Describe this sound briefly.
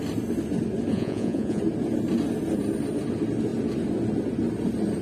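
Passenger train running steadily, a constant low rumble heard from inside the carriage by the window.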